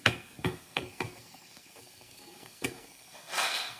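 Several short, sharp knocks as a hard lump is prodded in a bowl, about four in the first second and a half and one more near three seconds, then a brief scraping rustle near the end.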